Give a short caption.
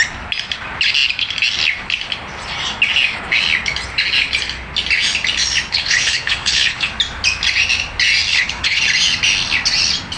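Recorded swiftlet calls played through a horn tweeter driven by a NESTPRO BS-20 amplifier: a dense, continuous high-pitched twittering of rapid chirps. This is the lure sound used to draw edible-nest swiftlets into a swiftlet house.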